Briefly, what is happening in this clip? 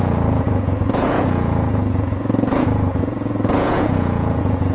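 Tillotson 212cc single-cylinder four-stroke go-kart engine running loud through a 3-foot straight-pipe header.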